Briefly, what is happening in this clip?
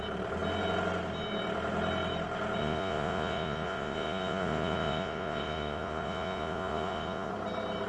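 Octane FD30S diesel forklift engine running and revving up and down in long stretches.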